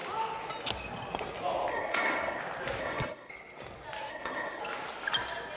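Badminton doubles rally: sharp racket strikes on the shuttlecock, the loudest a hard hit about two seconds in, with shoe squeaks on the court floor and short shouts from the players.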